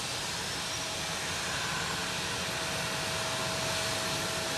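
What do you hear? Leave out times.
Boeing 777-200ER jet engines running on the ground, a steady rush with a steady whine.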